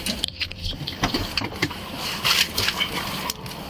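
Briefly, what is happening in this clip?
Rustling, scraping and knocking from a police body-worn camera as its wearer moves and gets out of a patrol car, in irregular bursts.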